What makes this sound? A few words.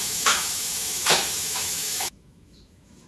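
recording noise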